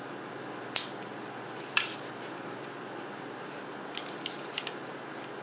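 Two sharp plastic clicks about a second apart as the snap-fit clips on a MakerBot Smart Extruder's housing pop free under a thin flathead screwdriver, then a few faint ticks of the tool and plastic being handled, over a low steady hiss.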